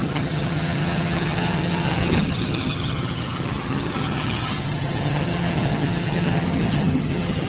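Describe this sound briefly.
Powertrac tractor's diesel engine labouring under load, its pitch and loudness swelling and easing again and again as the tractor tries to drag a heavily loaded sugarcane trolley out of loose ground with its rear wheels spinning.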